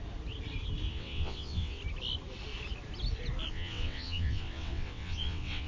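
Outdoor birds chirping and calling in many short, quick notes, over a steady low rumble.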